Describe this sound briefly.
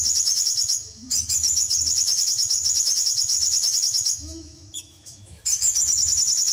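Male olive-backed sunbird singing close to the microphone.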